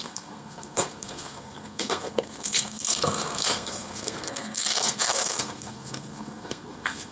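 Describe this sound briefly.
Gift wrapping being torn open and crinkled by hand: scattered small clicks and rustles.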